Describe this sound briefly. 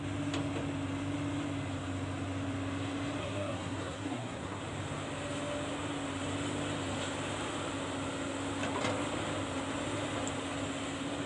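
Komatsu PC200 hydraulic excavator's diesel engine running steadily as the machine digs and loads, a constant drone.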